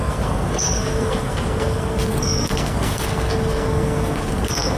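Outdoor ambience by a pond: a bird gives three short, high, falling chirps over a steady faint hum, with a few sharp clicks as a caught tilapia is handled and unhooked.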